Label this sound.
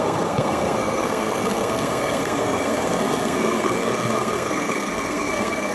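model locomotive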